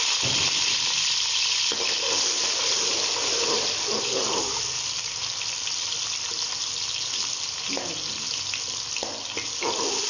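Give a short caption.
Chopped onions sizzling in hot oil in an aluminium pot, stirred with a metal spoon that scrapes and clicks against the pot now and then.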